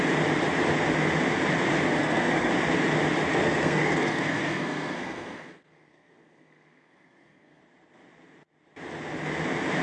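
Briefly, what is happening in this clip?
High-speed test wind from a wind-load rig, a loud steady rush of air with a strong hiss-like band, blasting the fence panel and the microphone.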